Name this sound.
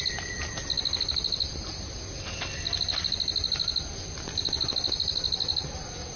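insect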